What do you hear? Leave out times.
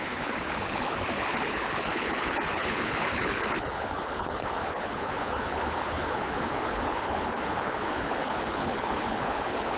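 Steady hiss of rain falling on wet paving and foliage, with water running.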